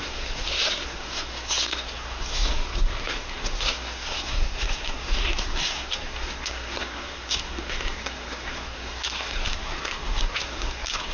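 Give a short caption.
Close-miked chewing of crispy boneless fried chicken: irregular crisp crunches and clicks of the batter between the teeth, bite after bite.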